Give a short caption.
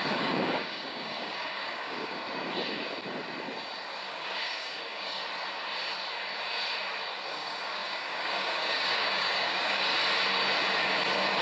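Airbus A320-232's IAE V2500 turbofans at taxi thrust: a steady jet whine with high, held tones.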